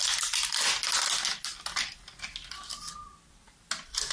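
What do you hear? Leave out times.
Peel-open sterile medical packaging being torn open and handled.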